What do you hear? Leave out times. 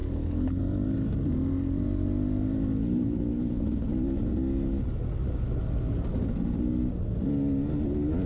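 Enduro dirt bike engine running on a trail, revving up and down continually as the throttle opens and closes.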